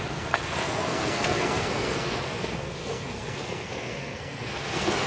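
Small waves washing onto a pebble-and-sand shore, a steady wash that swells about half a second in, eases off, and rises again near the end, with some wind rumble on the microphone.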